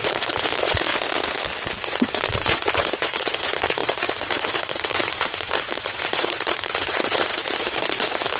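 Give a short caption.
Sectioned tent poles being pulled apart and folded.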